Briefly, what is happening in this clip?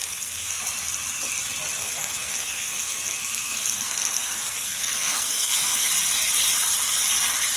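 Chicken sizzling in oil on a flat griddle.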